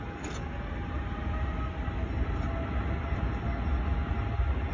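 Jet airliner engines running with a low rumble and a faint steady whine, growing louder about two seconds in as the engines spool up.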